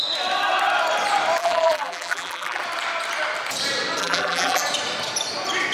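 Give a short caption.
A basketball dribbling and bouncing on a hardwood gym floor, with players' voices calling out, all echoing in a large gym.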